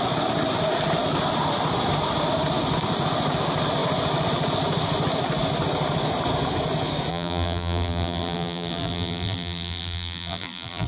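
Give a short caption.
5-inch gauge Polly Trojan coal-fired live-steam locomotive with a Kordina exhaust, running along with a steady noise and a fast low beat of exhaust and wheels.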